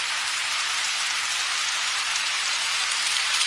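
HO-scale model trains running on KATO Unitrack: a steady whirring hiss of metal wheels and small motors on the track, getting a little louder near the end as a train comes closer.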